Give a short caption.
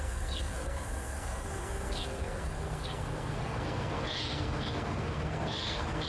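Short bird chirps over a high insect hiss.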